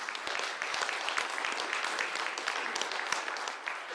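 Audience applauding: a dense patter of many hands clapping that holds steady and starts to die down near the end.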